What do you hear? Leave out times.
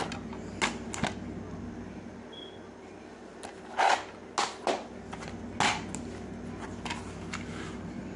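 Hard plastic DVD case being handled on a tile floor: about a dozen sharp clicks and taps with pauses between them as the case is turned over and set down on the tiles.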